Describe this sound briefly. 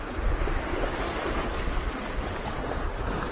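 Sea waves breaking and washing over rocks.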